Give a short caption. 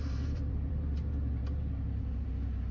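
Massey Ferguson 8470 tractor engine heard from inside the cab, running steadily under load.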